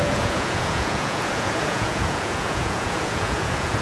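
Steady, even hiss-like background noise with no distinct events, as the tail of a man's voice dies away in the first half second.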